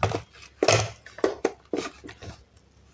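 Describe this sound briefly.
Carded die-cast toy cars in plastic blister packs being handled and set down on a cutting mat: scattered light taps and soft rustles of card and plastic, irregular.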